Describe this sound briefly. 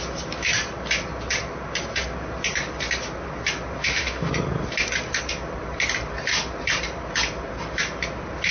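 Small dogs' claws clicking and tapping on the floor as they scuffle and play.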